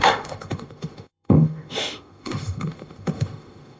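Typing on a laptop keyboard, picked up through a video-call microphone: a run of quick, irregular key clicks, with a brief dropout to silence a little past a second in.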